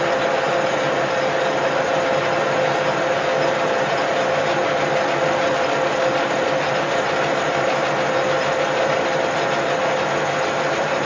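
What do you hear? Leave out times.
Cincinnati No. 2 milling machine running its power table feed.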